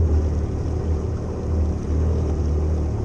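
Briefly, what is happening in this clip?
Jet ski engine running at a steady idle, a low even hum, with wind buffeting the microphone.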